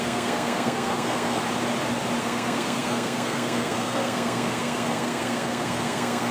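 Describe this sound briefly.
Steady machinery hum: a constant low tone over an even hiss, unchanging in level or pitch throughout.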